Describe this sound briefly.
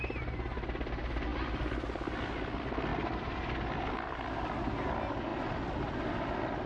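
Mil Mi-8-family twin-turbine helicopter flying low past, its main rotor beating rapidly and evenly over a steady low turbine drone.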